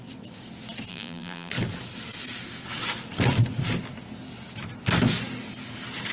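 Hands rubbing and pressing a glued paper sheet flat against a manila file folder: three short brushing swishes, about a second and a half apart, the last the loudest.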